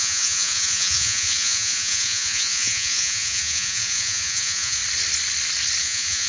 Kelbourne St, Glasgow, UK - Dissolving Multivitamins
Recorded with a MixPre-3 and a pair of DPA 4060s
9 February 2020, 12:35